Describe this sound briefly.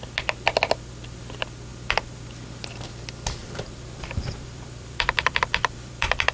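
Typing on a custom Baka60 60% mechanical keyboard with Tecsee Porcelain Blue switches lubed with Krytox 205g0, an FR4 half plate, a tempest/tape-modded PCB and PBT keycaps.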